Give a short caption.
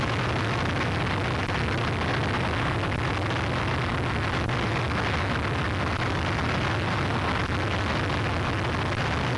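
Harsh noise wall from a cassette: a dense, unchanging wall of distorted noise with a heavy low rumble, at one steady level throughout.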